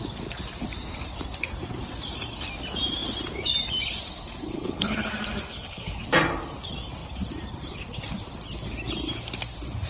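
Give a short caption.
A flock of Zwartbles sheep feeding at a trough, with a few short bleats among the sounds of the animals moving and eating.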